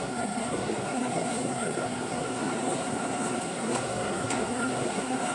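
Commercial bakery rack oven and exhaust hood fans running: a steady machine drone with several steady tones, and a few faint clicks.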